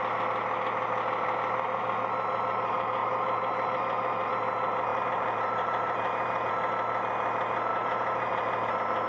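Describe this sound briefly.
Morbark 3800XL tracked horizontal grinder running steadily under its engine.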